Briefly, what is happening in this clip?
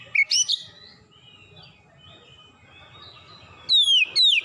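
Oriental magpie-robin singing.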